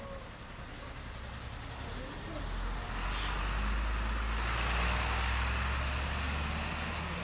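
City bus passing close by: a low engine rumble that builds from about two seconds in, is loudest in the second half and eases off near the end.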